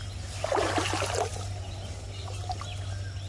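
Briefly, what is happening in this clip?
Water splashing and streaming off a small mesh fish trap as it is lifted and shaken in shallow floodwater.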